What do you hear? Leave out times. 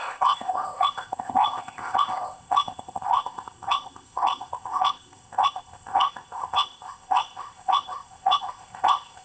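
White-breasted waterhen call.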